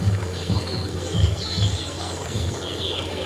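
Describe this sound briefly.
Steady running water from a tiered garden fountain.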